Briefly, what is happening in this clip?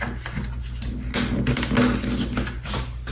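Light plastic clicks and fabric rustling as a toy wrestling ring's cloth mat is hooked onto the hooks around the plastic ring frame.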